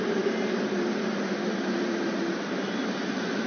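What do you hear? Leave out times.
Steady background hum of room noise.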